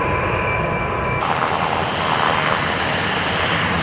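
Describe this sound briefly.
A-10 Warthog jet flying low past, its engine whine and rumble building up.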